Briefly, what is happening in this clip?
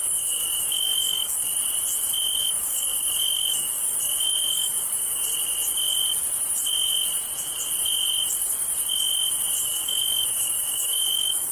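Crickets chirping at night.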